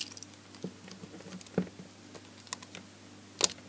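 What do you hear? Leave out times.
Irregular small clicks, scrapes and cracks of a precision screwdriver tip picking and prying at hardened white waterproofing compound around the LED reflectors inside a 3 W LED garden spotlight housing.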